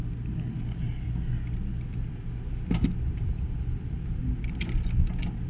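Steady low engine-like hum, with a few sharp clicks and knocks of a wrench working the plastic drain plug of an Atwood RV water heater: one about halfway through and several close together near the end.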